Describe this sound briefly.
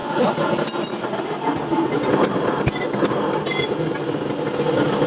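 Machinery running steadily, with scattered sharp clicks and knocks.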